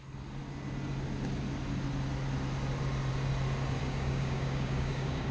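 Balcony door sliding open with a click, letting in a steady outdoor rush of noise with a low, even hum underneath, the ambience of a cruise ship's balcony in port.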